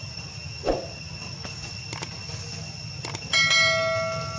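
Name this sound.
metal object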